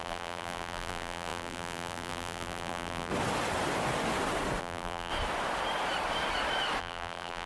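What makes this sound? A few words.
wind and waves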